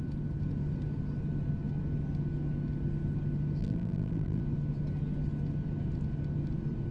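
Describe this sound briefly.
Steady cabin noise of a jet airliner taxiing after landing, its engines at idle: a low, even hum with a thin steady high tone above it.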